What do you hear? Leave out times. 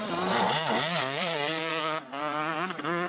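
Motocross dirt bike engines revving up and down as riders work the throttle through a dirt-track corner, the pitch rising and falling.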